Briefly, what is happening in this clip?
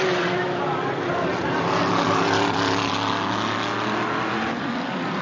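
Several midget race cars running at speed on a short oval, their engines' pitch wavering as they lift and accelerate through the turns.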